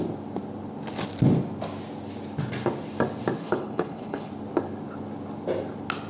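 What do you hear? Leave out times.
Metal spoon clinking and scraping against a ceramic bowl while a thick sauce is stirred.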